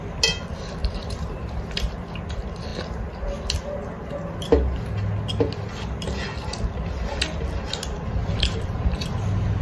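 Close mouth sounds of someone chewing a mouthful of rice and curry eaten by hand, with scattered small clicks, fingers scraping a steel plate and a couple of sharper knocks.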